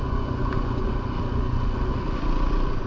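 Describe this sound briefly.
A 450cc four-stroke single-cylinder dirt bike engine running under way, its revs rising and falling a few times.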